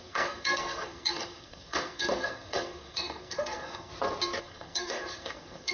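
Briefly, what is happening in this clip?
Metal spatula stirring chopped onions frying in oil in an aluminium pressure cooker.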